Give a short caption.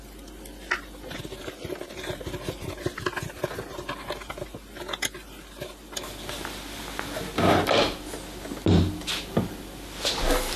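Small screws being fitted into a 3D printer's sheet-metal frame by hand: light clicks, taps and rattles of metal on metal.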